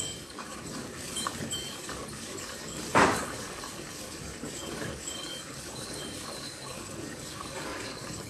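Hand-milking a cow into a steel bucket: streams of milk squirting from the teats into milk already in the pail. A single short, loud knock about three seconds in.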